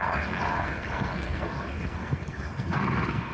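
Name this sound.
horse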